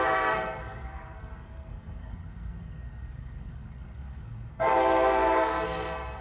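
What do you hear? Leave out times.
Kansas City Southern diesel locomotive's air horn sounding a chord of several notes at once.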